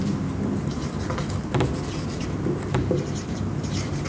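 Dry-erase marker writing on a whiteboard: a run of short, scratchy strokes as letters are written.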